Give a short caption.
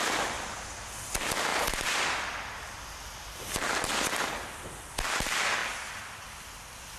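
Dragon Inferno firecracker chain (Knallkette) going off on the ground.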